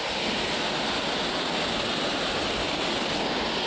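Steady wind noise buffeting the microphone, mixed with water lapping at the shore.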